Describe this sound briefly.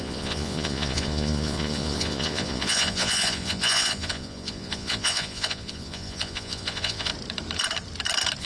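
City bike being ridden: a steady low rumble.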